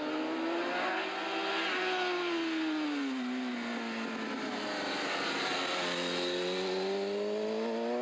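A racing motorcycle's engine under hard throttle through a bend: the note climbs, drops for a couple of seconds as the bike comes past, then climbs steadily again from about five and a half seconds in as it accelerates away.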